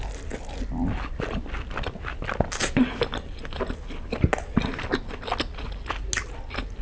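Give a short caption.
Close-miked eating of a syrup-soaked sponge rasgulla: biting and chewing, with frequent sharp mouth clicks and smacks at an uneven pace.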